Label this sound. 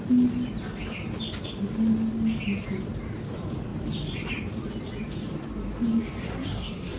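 bird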